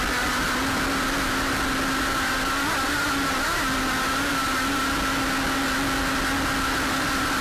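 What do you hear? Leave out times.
Radio-controlled Jersey skiff model boat's motor running at a steady pitch, heard from a camera on its deck, over a hiss of wind and water.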